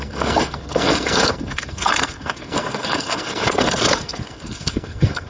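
Handling noise from a helicopter Bambi water bucket being unpacked and stood up: its fabric rustling and scraping while the metal spreader rods, cables and release head jangle and knock, in irregular bursts.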